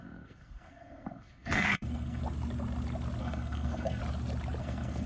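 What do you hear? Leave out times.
Swimming-pool water trickling and dripping, with many small irregular splashes and pats as a raccoon works its paws at the wet pool edge, over a low steady hum.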